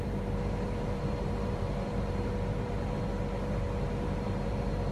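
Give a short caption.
Helicopter in cruise flight: a steady drone of rotor and engine with a constant whine over it.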